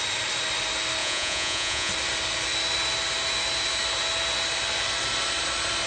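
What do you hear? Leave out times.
Electric kitchen mixer switched on and running steadily while beating sponge-cake batter.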